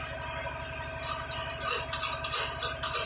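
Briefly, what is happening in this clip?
Small metal clicks and clinks of chandelier fittings being handled against a round metal canopy plate.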